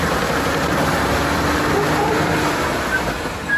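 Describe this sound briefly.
Jeep Wrangler JL Rubicon engine running at low speed as the 4x4 crawls through deep ruts, its revs rising and falling under load.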